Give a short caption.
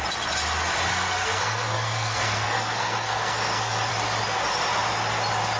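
Small crawler bulldozer's diesel engine running steadily under work.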